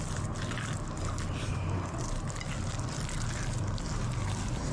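Wooden spoon stirring thick chocolate chip cookie dough in a glass bowl, with soft wet scraping against the glass, over a steady low hum.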